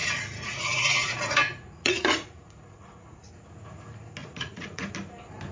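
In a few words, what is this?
spoon on griddle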